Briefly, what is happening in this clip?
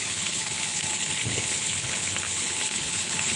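Sliced chicken, onions and olives sizzling steadily in a hot nonstick pan while a silicone spatula stirs them.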